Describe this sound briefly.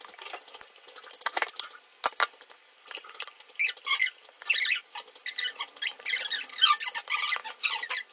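Close-up eating sounds: a metal spoon clicking and scraping on a plate and the wet clicks and smacks of chewing rice, many small crackles in quick succession.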